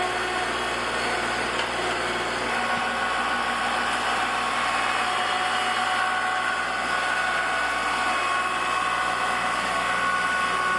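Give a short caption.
Kubota L3901 compact tractor's three-cylinder diesel engine running steadily while its front loader pushes a pile of wood chips.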